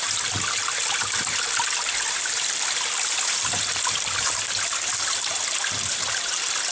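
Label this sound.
ambient noise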